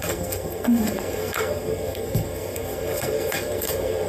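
Tarot cards being shuffled and handled: a series of sharp snaps and taps, about half a dozen spread irregularly, with a brief vocal murmur about a second in.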